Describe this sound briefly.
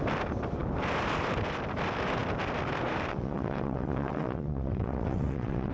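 Wind buffeting the microphone.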